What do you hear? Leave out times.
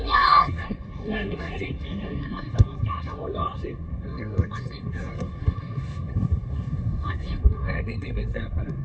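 Voices calling and shouting across an outdoor youth football pitch.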